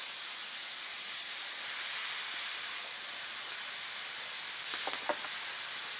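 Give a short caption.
Hot oil sizzling steadily in a cast-iron pan on the campfire.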